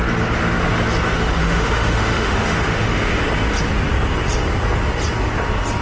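Footsteps walking on a paved path, faint light steps in a slow, regular rhythm, over a steady low outdoor rumble.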